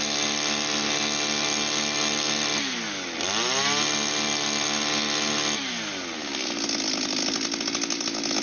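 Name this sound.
string trimmer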